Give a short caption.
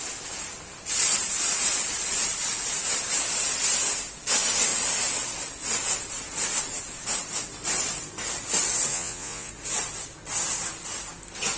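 Thin plastic sheet crinkling and rustling as it is wrapped and pressed around a basket of fresh leaves, in uneven bursts with brief pauses.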